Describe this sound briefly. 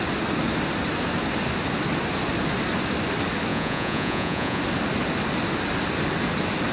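Steady rushing of a waterfall pouring over a rock ledge, even and unbroken.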